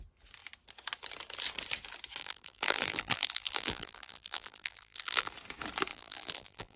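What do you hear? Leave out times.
Wrapper of a Topps Heritage baseball card pack being torn open and crinkled by hand.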